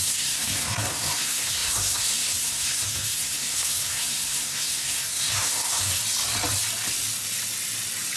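Kitchen tap running onto chopped lamb tripe in a plastic colander in a stainless steel sink, a steady splashing hiss. The tap is shut off near the end, leaving water draining and dripping from the colander.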